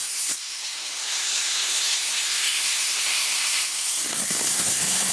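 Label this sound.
power tool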